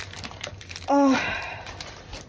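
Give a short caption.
Clear plastic bags of diamond-painting resin drills crinkling as they are handled.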